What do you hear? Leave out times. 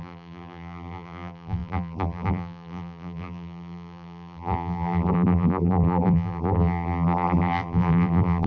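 Water sloshing against a plastic kayak hull, with irregular knocks and clunks on the hull.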